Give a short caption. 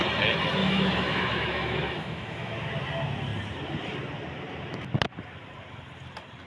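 Busy outdoor background noise with indistinct voices.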